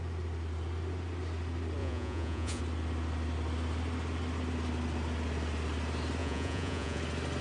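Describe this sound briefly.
Hino single-axle light truck's diesel engine running loud and close under load on a steep climb.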